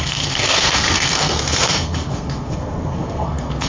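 Hockey cards and a card pack being handled by hand: a soft crinkling and shuffling with light clicks, busiest in the first two seconds, then quieter, with one sharp click near the end.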